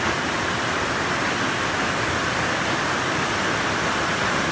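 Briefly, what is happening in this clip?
Heavy rain pouring down steadily, with runoff water streaming off a roof edge and down a concrete wall.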